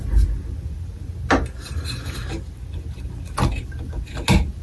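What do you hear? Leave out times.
Scattered light metallic clicks and taps as a pin punch and a steel AR-10 bolt are worked in a wooden vise jig to free the ejector roll pin, about nine separate clicks at irregular intervals.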